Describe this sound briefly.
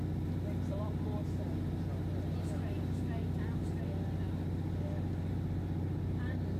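Inside a Class 150 Sprinter diesel multiple unit under way: the steady drone of its underfloor Cummins diesel engine and the running noise of the train on the track, with indistinct passenger chatter in the background.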